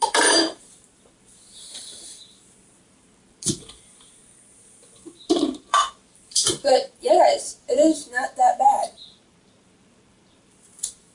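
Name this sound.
sink tap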